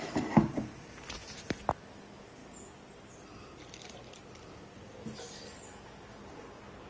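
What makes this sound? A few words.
handling noise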